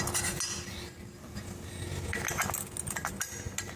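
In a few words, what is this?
valve tappet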